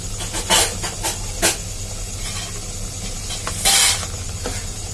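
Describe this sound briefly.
A spoon scraping and knocking against a rice cooker's perforated steamer tray as steamed momos are lifted out: a few short scrapes.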